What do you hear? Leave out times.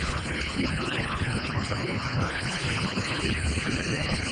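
Wind buffeting the microphone of a moving motorbike: a steady rush of wind and road noise.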